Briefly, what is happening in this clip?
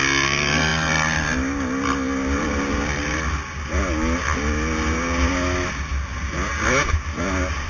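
Motocross dirt bike engine revving hard and dropping back again and again as the rider opens and closes the throttle and shifts through the gears, recorded on the bike with constant wind rush.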